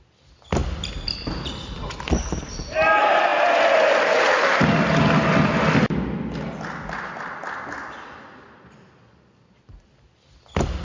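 Table tennis rally: the ball clicks sharply off bats and table, with short high shoe squeaks on the court floor. About two and a half seconds in, a player lets out a loud shout and the hall fills with cheering and applause that fades out. Near the end the same rally sounds begin again.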